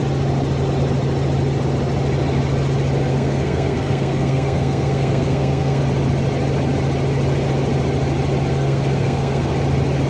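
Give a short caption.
Steady drone of a light helicopter in cruise flight, heard inside the cabin: a loud, deep, even hum of engine and rotors with a hiss of rushing air over it.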